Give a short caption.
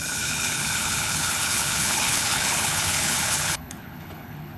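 Food sizzling in a frying pan, in two loud stretches over a steady low hum.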